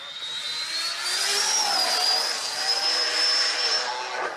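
A fast motor vehicle's high-pitched whine over a rush of noise. The whine climbs steadily in pitch, then levels off, while the noise swells to its loudest in the middle and fades near the end, like a vehicle accelerating hard and speeding past.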